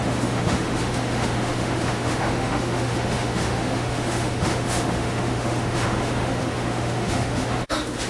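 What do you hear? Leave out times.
Steady indoor room tone with a constant low hum, like a household appliance or air handler running, and a few faint clicks.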